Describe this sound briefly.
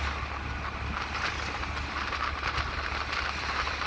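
Riding in an open-sided vehicle: its engine runs with a steady low hum under continuous wind and road noise, with passing traffic around it.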